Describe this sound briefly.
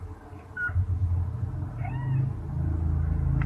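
Cat mewing during a birth.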